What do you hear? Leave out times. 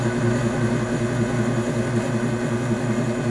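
Taig lathe running steadily while its ball turning tool cuts a small stainless steel ball.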